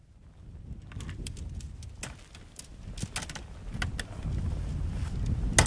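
Tent poles and tent fabric being handled while pitching a tent in snow: a run of small clicks and rustles, the sharpest click about five and a half seconds in. Wind buffets the microphone in the second half.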